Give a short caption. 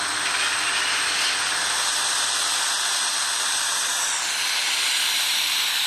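Steam hissing from a homemade propane-fired boiler built from a coil of copper tubing: a continuous hiss that holds steady throughout.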